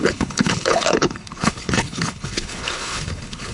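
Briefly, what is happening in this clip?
Camping gear being handled at close range.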